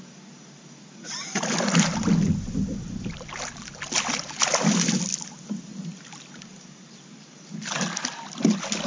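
Water splashing in noisy bouts as a hooked catfish thrashes at the surface beside a kayak: once starting about a second in, and again near the end.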